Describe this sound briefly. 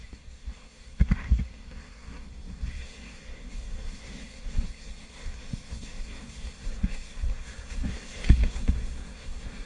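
Plastic sled sliding fast over packed snow: a continuous scraping hiss of the sled base on the snow with heavy wind rumble on the microphone, and a few louder knocks.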